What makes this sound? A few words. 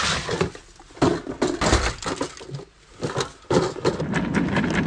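toolbox trolley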